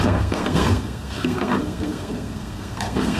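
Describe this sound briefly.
Hand tool worked by hand along the edge of an elm board: a series of irregular rubbing, scraping strokes on the wood.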